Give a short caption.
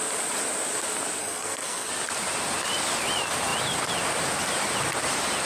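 Steady high-pitched drone of insects in summer vegetation.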